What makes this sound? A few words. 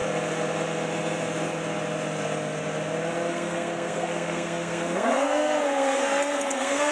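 motorcycle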